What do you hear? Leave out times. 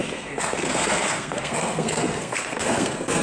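Fireworks and firecrackers going off in a continuous barrage: a rapid string of sharp bangs over steady crackling.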